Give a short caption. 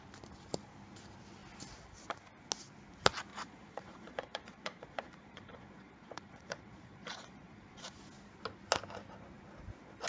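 Paper and packaging being handled while unboxing a keyboard's accessories: irregular crinkles, rustles and sharp little clicks.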